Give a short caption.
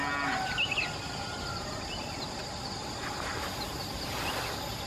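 Rural outdoor ambience.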